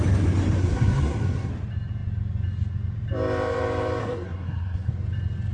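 Freight train passing close by, its wheels and cars making a loud rushing clatter that drops away about two seconds in. Then a GE locomotive's Nathan Airchime K5HL five-chime horn sounds one short blast of about a second over a low steady rumble.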